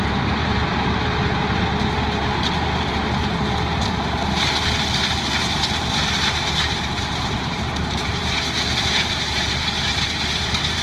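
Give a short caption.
Porter Orchard Boss 125D tractor's engine running steadily while it pulls a Rears Power Shredder working through a vineyard row: a continuous mechanical din with a faint steady hum. Two brief clicks cut through it.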